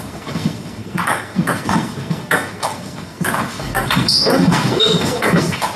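Table tennis doubles rally: the ball clicking quickly back and forth off the bats and the table, with a brief high squeak about four seconds in.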